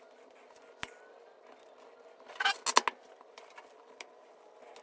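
Small rubber toy tires being worked onto plastic wheel hubs by hand. There is a click about a second in, then a short, loud burst of scraping and clicking rubber-on-plastic noise near the middle, followed by a few light ticks.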